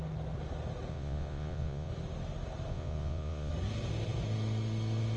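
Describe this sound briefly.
Kawasaki ZX-6R's inline-four engine pulling on the move.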